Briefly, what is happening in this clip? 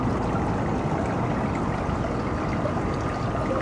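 Steady trickle of water running over the stones of a small garden water feature, with a faint steady high tone and two brief clicks.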